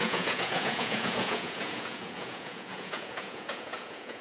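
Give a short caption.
LMS Black Five 4-6-0 steam locomotive 44871 working towards the listener, its exhaust beats coming fast and regular and growing steadily louder.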